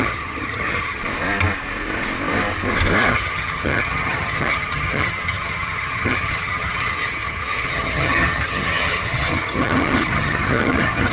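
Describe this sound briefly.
Dirt bike engine revving up and down as it is ridden over a rough trail, with a few sharp knocks along the way.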